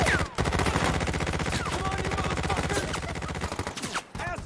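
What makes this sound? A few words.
machine gun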